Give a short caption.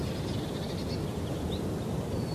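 Outdoor ambience: a steady low rumble of noise, with a bird calling over it in short chirps and brief trills, several times.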